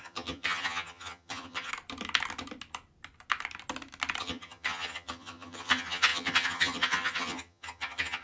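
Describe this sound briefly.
Fast touch-typing on a Geek GK61 61-key mechanical keyboard with Gateron optical switches: a dense run of keystroke clacks with a few brief pauses. A slight rattle comes from the stabilizers and a hint of spring noise from the switches.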